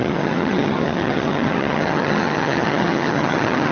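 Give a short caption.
Street traffic with tractor-trailers passing close by.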